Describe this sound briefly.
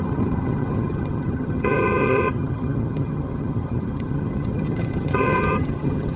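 Car-horn honks played from a speaker in the back of a car.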